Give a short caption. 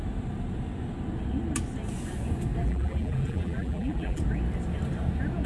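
Steady low rumble of car traffic and engines, with four sharp clicks spread through it.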